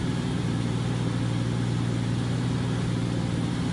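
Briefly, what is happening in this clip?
1984 AMC Eagle's engine idling steadily on a freshly rebuilt Motorcraft 2150 two-barrel carburetor, running a lot better though still in need of fine tuning, in the owner's judgment.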